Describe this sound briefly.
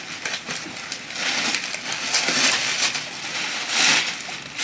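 Gift packaging crinkling and tearing in irregular bursts as a small present is pulled open by hand.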